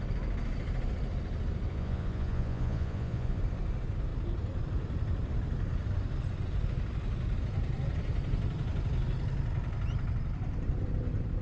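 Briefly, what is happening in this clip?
Road traffic on a busy street.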